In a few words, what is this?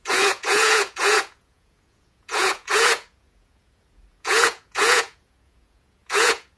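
cordless drill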